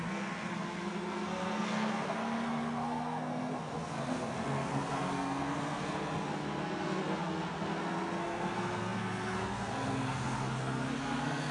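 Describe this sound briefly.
Several small race cars' engines running on an oval track, overlapping pitches rising and falling as they accelerate and lift through the bends.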